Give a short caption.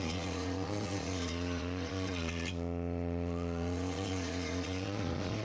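Petrol brush cutter's small engine running at high revs while cutting grass, its pitch wavering up and down as the throttle and the load from the grass change.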